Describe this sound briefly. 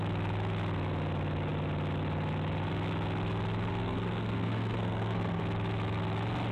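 Sandrail engine running loud and fairly steady as the rail drives over sand dunes, its pitch shifting a little with the throttle, heard from on board close to the engine.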